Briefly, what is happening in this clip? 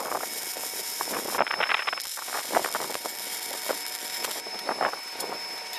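Wire-feed welding arc crackling and spitting steadily as a bead is run joining a steel base plate to a square steel tube column.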